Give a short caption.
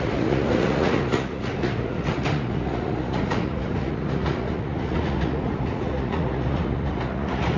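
An R160 subway train's electric traction motors whine as it pulls out.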